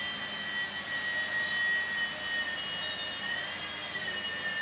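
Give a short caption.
Blade mSR micro RC helicopter in flight: a high whine from its electric motor and spinning rotor, its pitch wavering up and down as the throttle is worked.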